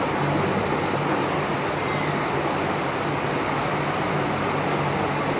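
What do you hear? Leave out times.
Steady rushing background noise with a low hum underneath, unchanging throughout and with no distinct knocks or clicks.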